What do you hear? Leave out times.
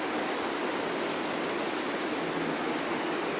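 A steady, even rushing noise that holds the same level throughout, with no distinct knocks or voices in it.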